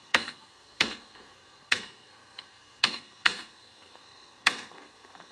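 Keys pressed one at a time on a computer keyboard: six sharp clacks, unevenly spaced about half a second to a second apart, as a password is typed in.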